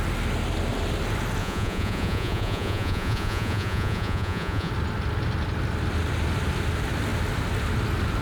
Scarborough, UK - Summer, South Bay, Scarborough, UK
Binaural field recording
7 July 2012